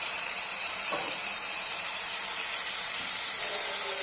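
Onion-tomato masala sizzling steadily in oil in a steel pot, a continuous hiss as it cooks down to the point where the oil separates, with a couple of faint taps.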